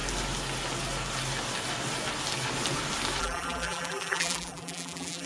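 A hand beating vegetable shortening and sugar against a glass bowl, a steady crackly squishing with small ticks, as the mixture is creamed. A low hum runs under it and fades about four and a half seconds in.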